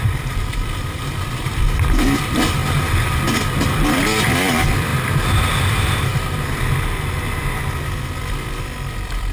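Yamaha YZ250 two-stroke dirt bike engine running while ridden over a dirt trail, revving up and down in a louder burst about three and a half seconds in, with wind rumbling on the microphone throughout.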